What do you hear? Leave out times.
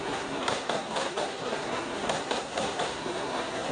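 New York City Subway R62A train pulling out of the station and running past, its wheels clattering over the rail joints in a rapid run of clicks.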